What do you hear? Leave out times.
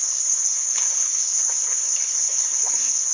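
Steady, loud shrill chorus of insects in the riverside forest, a constant high drone. A few scattered knocks and clunks sound against the wooden boat as the set line is hauled in.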